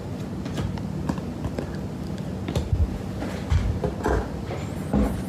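Hands handling trading cards and reaching for a cardboard mega box: faint, scattered taps and clicks, a few louder ones in the second half.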